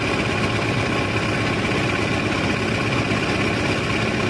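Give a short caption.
Heavy unloading machinery on a sand barge, a diesel engine running steadily with several steady whining tones over it.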